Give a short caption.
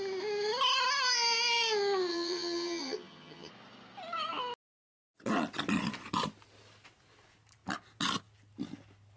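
Red fox calling.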